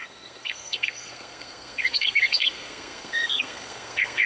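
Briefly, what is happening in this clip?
Parrots calling: short, shrill notes that sweep sharply up and down in pitch, often in quick runs of three or four.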